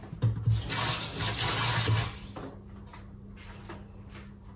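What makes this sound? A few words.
water tap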